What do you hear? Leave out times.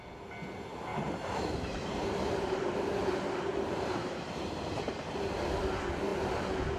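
Japanese level-crossing warning bell ringing in a steady, rapid repeating ding.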